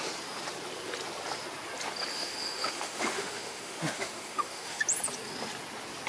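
Outdoor insect ambience: a steady faint hiss with a short high trill about one and a half seconds in, scattered soft clicks and rustles, and one brief high chirp about four and a half seconds in.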